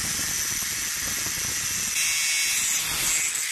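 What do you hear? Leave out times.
Angle grinder with a thin cut-off disc running and cutting through a metal roller bracket.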